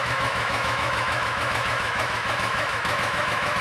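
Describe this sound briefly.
1998 Honda Shadow Spirit 1100's 1099 cc V-twin engine idling steadily through its stock chrome dual exhaust, with an even, lumpy pulse.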